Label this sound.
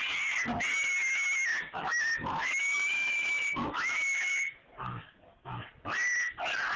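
pig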